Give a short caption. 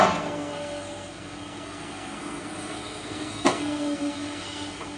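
Excavator dropping bucket loads of red soil into a dump truck's steel bed.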